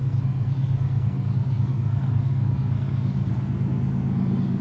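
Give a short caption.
Low, steady diesel engine rumble from an approaching freight train's locomotives, not yet in sight, slowly growing louder.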